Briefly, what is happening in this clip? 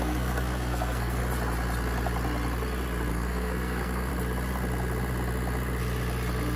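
Heavy diesel earthmoving engine running steadily.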